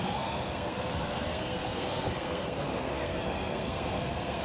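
Jet airliner on approach to land, a steady rushing engine noise.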